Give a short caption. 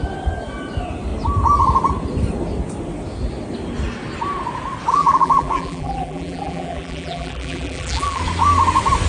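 Zebra dove calling.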